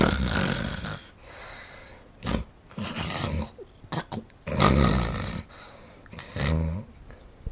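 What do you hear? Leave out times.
A person's voice making loud growling, snoring-like animal noises in about five breathy bursts, with a few short clicks in between; the last burst is lower and more pitched. It is a mock wake-up call aimed at someone asleep.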